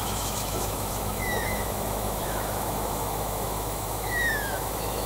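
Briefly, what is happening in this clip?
Wild birds giving scattered short, falling chirps over a steady low outdoor rumble.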